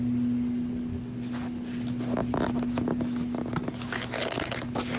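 Pages of a hardback picture book being handled and turned: paper rustling and crackling, loudest about four and a half seconds in, over a faint steady hum.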